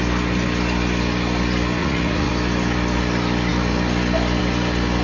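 Aquarium water pump running: a steady low hum over an even wash of moving water.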